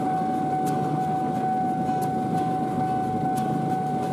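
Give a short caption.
Road traffic and voices at a railway level crossing.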